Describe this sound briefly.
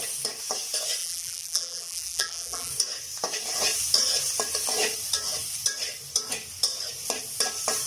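Beaten egg sizzling in hot oil in a wok while a metal spatula scrapes and knocks against the pan, scrambling it in quick irregular strokes.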